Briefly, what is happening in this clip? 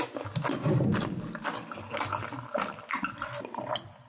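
Close-miked wet mouth sounds of a person chewing.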